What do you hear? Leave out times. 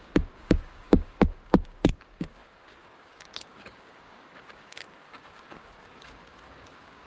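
Wood being chopped with a blade, a series of sharp knocks.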